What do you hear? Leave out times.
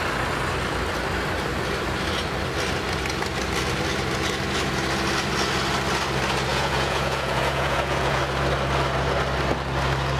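Several farm tractor engines running steadily as the tractors drive past slowly one after another.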